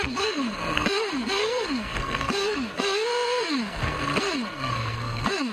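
Novarossi P5 .21 nitro engine of an RC buggy, heard up close from on board, revving up and down in quick blips of the throttle. It holds a high pitch about three and a half seconds in, drops to a low idle about a second later, then goes back to rapid revving near the end.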